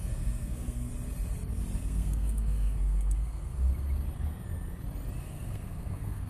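Electric hand mixer with dough hooks running at low speed, a steady low motor hum as the hooks knead stiff bread dough.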